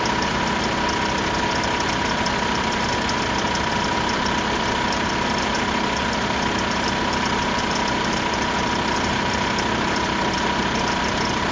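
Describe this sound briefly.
Railway level crossing warning bells ringing without a break, one steady high ring over a fast, even rattle. They warn that the crossing is closed for an approaching train.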